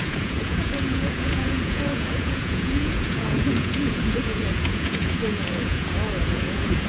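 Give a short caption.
Backpacking gas stove burning with a steady hiss under the pot, with light stirring and rustling.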